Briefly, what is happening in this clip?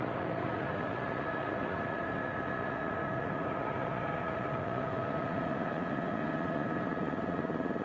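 Aérospatiale AS350B Squirrel helicopter in flight, heard from inside the cabin: a constant loud rush with steady high whines.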